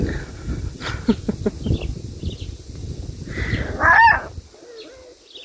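Miniature schnauzer puppies play-fighting, with one short, loud, high yip about four seconds in.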